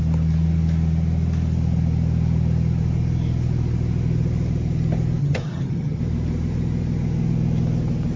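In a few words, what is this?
car engine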